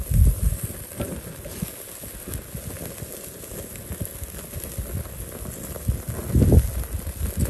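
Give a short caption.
Chicken and pork sizzling over a charcoal grill, with fat crackling and flaring on the hot coals as a steady hiss. Several low rumbles come and go.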